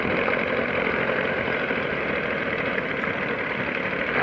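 Petrol weed-wacker (whipper snipper) engine in an RC boat, idling steadily.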